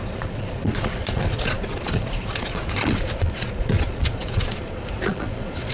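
Cardboard hobby box and a foil-wrapped card pack being handled: irregular light clicks and crinkles.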